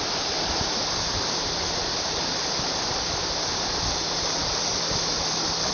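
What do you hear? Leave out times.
Creek water rushing steadily as it pours over a small waterfall, a constant hiss of moving current.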